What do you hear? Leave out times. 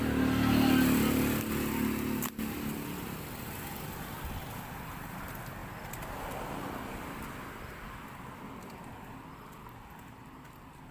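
A motor vehicle passes close by on the road.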